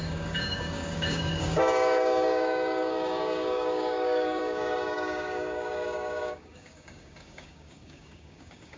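CSX diesel locomotive sounding its multi-chime horn in one long blast of nearly five seconds, which starts about a second in and cuts off sharply. Before the horn, the engine's low rumble and a bell ringing in short, regular strikes. After it, the tank cars roll past with a quieter, steady rumble.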